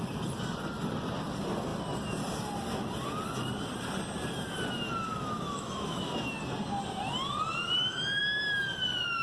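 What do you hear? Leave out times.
Freight train boxcars rolling past on the rails.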